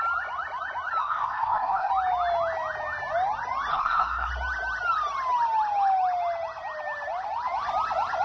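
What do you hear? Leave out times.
Several ambulance sirens sounding at once as a convoy passes.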